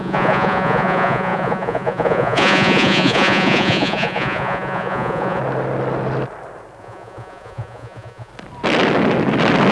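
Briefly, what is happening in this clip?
Propeller aircraft engine running.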